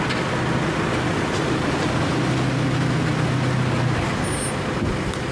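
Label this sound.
level crossing bell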